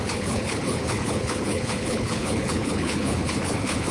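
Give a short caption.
Twin-lane paper hamburger-box forming machine running at speed.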